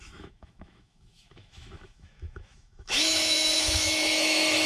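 Cordless drill switched on about three seconds in, spinning up and then running at a steady whine as it turns the priming rod that drives the oil pump of a 440 big-block Mopar V8, priming the oil system. Before it, a few light clicks of handling.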